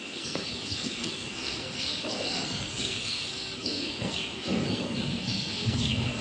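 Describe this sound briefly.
Freshly calved Holstein cow mooing.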